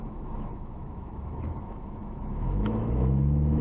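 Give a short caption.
Car engine and road rumble heard from inside the cabin.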